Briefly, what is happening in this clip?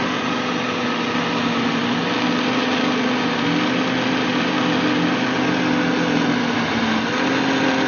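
Electric blender motor running at speed with cream in the jug, churning it toward butter.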